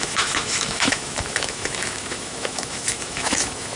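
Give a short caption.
Blue painter's tape being peeled off the edge of an epoxy-coated tabletop, the thin cured epoxy along the edge cracking and snapping off. It comes as a long, irregular run of sharp cracks and crackles.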